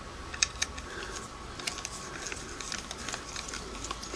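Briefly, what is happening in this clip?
A few light, scattered clicks and ticks of a screwdriver working a small screw of a Singer 301A sewing machine's lamp shade.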